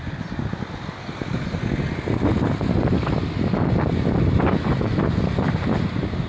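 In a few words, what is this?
wind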